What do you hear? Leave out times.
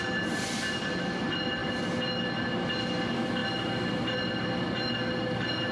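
Metrolink passenger train rolling slowly into the station alongside the platform, with a steady whine, wheel squeal and a few brief hisses.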